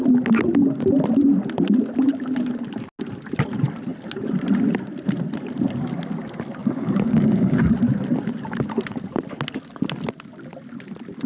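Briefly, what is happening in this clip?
Underwater sound picked up by an iPhone 4S sealed in an underwater housing.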